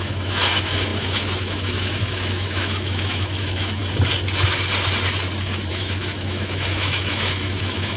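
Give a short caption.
Knife slicing raw pork on a wooden cutting board, with irregular taps and the crinkle of plastic gloves handling the meat, over a steady low hum.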